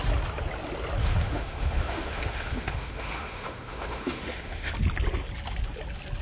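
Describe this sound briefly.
Wind rumbling on the microphone over water washing against shore rocks.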